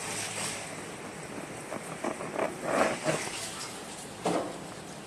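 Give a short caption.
A long knife sawing back and forth through the crust of a seeded wholemeal loaf.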